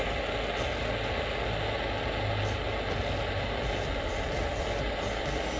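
Handheld gas torch on a canister burning with a steady hiss as its flame heats the quartz nail of a dab rig.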